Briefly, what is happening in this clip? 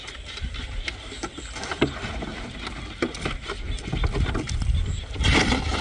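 Wind rumbling on the microphone.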